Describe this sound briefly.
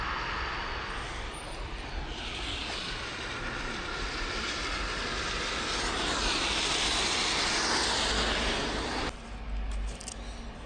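A vehicle passing.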